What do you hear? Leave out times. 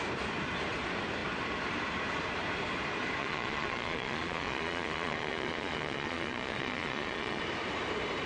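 Grain train's VHAF hopper wagons rolling past: steady wheel-on-rail noise and rumble, with faint steady high tones from the wheels.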